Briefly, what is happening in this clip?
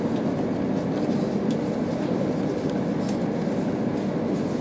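Interior running noise of an E2 series Shinkansen train: a steady rumble of wheels on rail with scattered faint clicks.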